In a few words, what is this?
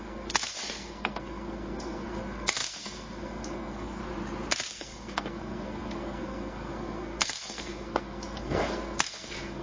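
submachine gun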